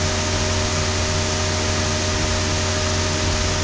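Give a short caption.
Steady electrical hum with a low background hiss, unchanging throughout.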